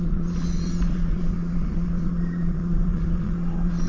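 A steady low hum at one constant pitch over a constant low rumble and faint hiss.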